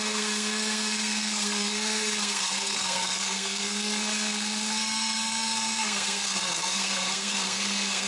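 Countertop blender motor running steadily, puréeing melon chunks with water and sugar. Its pitch sags slightly a couple of times as the load changes.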